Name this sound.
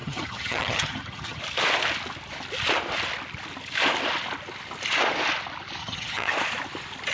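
water splashing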